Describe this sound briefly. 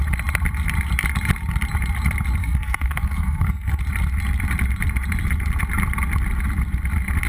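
Wind buffeting a mountain bike's action-camera microphone, over the rumble and rattle of the tyres rolling on a loose dirt trail, steady throughout with a few small knocks.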